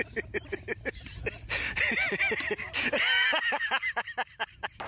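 A person laughing in quick repeated bursts, about six a second, with a short break after a second and a half; the laughter cuts off near the end.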